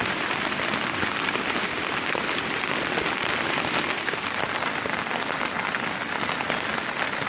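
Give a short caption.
Steady rain falling, a dense patter with many separate drop ticks.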